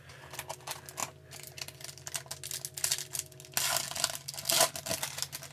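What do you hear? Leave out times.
Foil wrapper of an Upper Deck hockey card pack crinkling and tearing open by hand: a rapid crackle.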